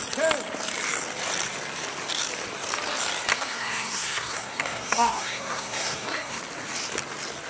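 Outdoor ice hockey play: skates scraping the ice, with a few sharp clacks of sticks and scattered short shouts from players and spectators.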